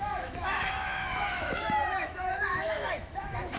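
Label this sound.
children shouting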